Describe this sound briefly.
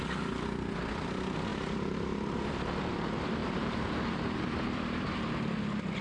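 Go-kart engine running hard, its pitch rising and falling over and over as the throttle comes on and off.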